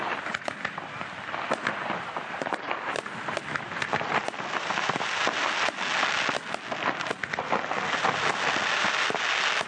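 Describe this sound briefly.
Aerial fireworks display: shells bursting with many sharp bangs in quick succession, one after another without a break.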